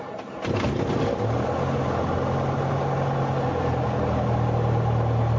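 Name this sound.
engine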